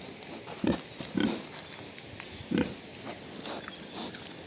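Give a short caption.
Pigs grunting close up.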